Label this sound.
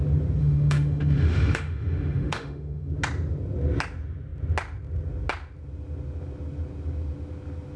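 hand clapping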